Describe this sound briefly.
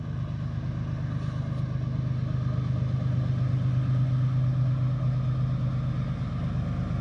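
Freight train's diesel locomotive engine running with a steady low drone that grows louder as the train approaches and passes.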